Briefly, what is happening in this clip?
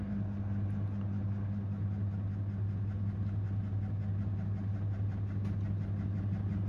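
Samsung front-loading washing machine running the prewash spin with an unbalanced load.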